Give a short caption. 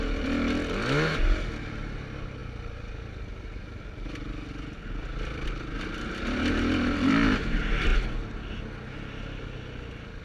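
Motocross bike's engine being ridden on a dirt track, revving up and easing off through the laps.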